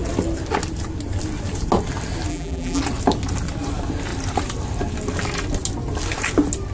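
Hands squeezing and mixing raw minced-mutton kabab mixture with egg in a plastic bowl: faint wet squishing with a few sharp clicks, the loudest about one and a half seconds in.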